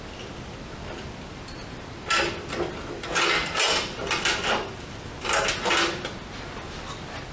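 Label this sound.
hand tools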